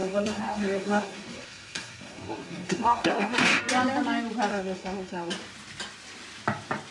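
Metal kitchenware clattering as a steel spoon scrapes an aluminium pot of cooked rice and a steel plate is set on it as a lid, with sharp clanks, the loudest about three and a half seconds in. A wavering pitched sound runs underneath for much of the time.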